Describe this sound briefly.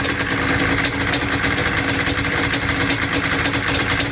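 Ski-Doo Blizzard 9500 snowmobile engine starting.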